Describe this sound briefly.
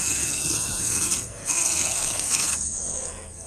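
Home-refilled aerosol spray paint can, pressurised with a pump and loaded with paint thinned with kerosene, hissing as it sprays paint in three bursts.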